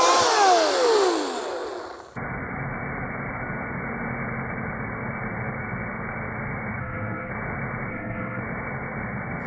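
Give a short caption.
Ryobi 40V 14-inch brushless electric chainsaw spinning up and cutting through a red oak log: a steady motor-and-chain whine that dips slightly in pitch as the chain bites.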